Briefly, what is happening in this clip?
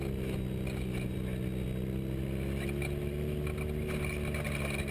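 Joyner dune buggy's engine, breathing through a Weber 45 DCOE carburettor and a home-built big-tube header, running hard under way across sand. Its speed eases off and picks up again a couple of times.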